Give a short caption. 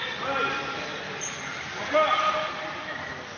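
Spectators' voices and chatter throughout, with a few sharp knocks.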